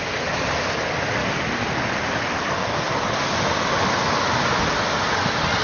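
Steady rushing of a shallow stream running over stones, with wind buffeting the microphone in uneven low rumbles; it grows slightly louder toward the end.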